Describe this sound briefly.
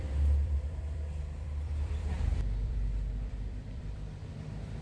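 FAW JH6 truck's diesel engine running steadily under way, heard as a deep drone inside the cab.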